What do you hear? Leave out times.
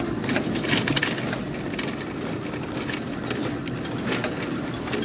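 Land Rover engine running at low speed off-road, with many short knocks and rattles as the vehicle crawls over a rough, rutted green lane.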